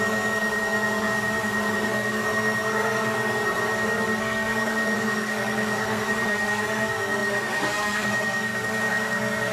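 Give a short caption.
Small quadcopter drone hovering, its propellers giving a steady whine of several pitches that wavers slightly as it holds position.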